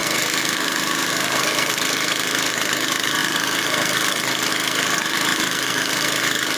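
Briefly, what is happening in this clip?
Engine of a crop-spraying rig, a Honda motor pump carried on an Agria 1900 walking tractor, running steadily at constant speed while pumping spray out to the hose.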